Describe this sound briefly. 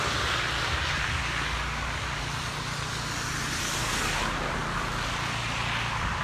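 Traffic passing on a slushy street: a rushing tyre hiss that swells and fades several times, over a steady low rumble.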